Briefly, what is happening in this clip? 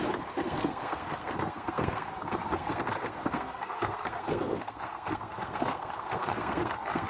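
DEMU passenger train running along the track, heard from an open coach doorway: a steady rumble and rattle of the wheels on the rails with frequent sharp clacks and a constant mid-pitched whine.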